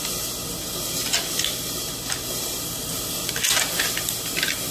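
Metal spoon smoothing cooked grits in a parchment-lined skillet: a few faint clicks and scrapes, the loudest a short cluster about three and a half seconds in.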